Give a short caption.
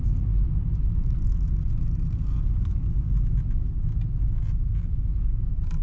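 Steady low rumble of road and engine noise inside a moving car's cabin.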